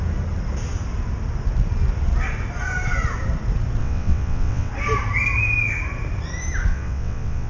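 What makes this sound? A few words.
child voice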